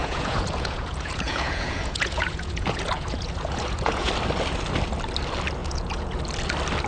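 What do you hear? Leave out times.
Choppy lake water lapping and sloshing against a camera held at the water's surface, with irregular small splashes and a steady low rumble of wind on the microphone.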